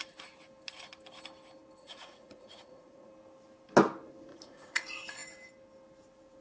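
Metal casing of a t.bone SC440 condenser microphone being taken apart by hand: light metallic clicks and scrapes, a single loud knock about three and a half seconds in, then a brief scrape as the tubular body slides off the inner circuit-board chassis.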